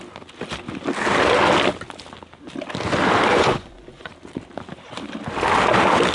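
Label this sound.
brush rustling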